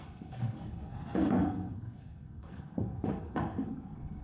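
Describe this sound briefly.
Crickets chirring steadily, with a few scattered clicks and knocks of a screwdriver and small mount parts being handled while a screw is driven into the wing.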